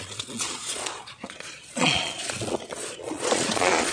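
Leaves and stems rustling and brushing against the camera as someone pushes through dense vegetation on foot, with scattered footsteps; it gets louder about two seconds in.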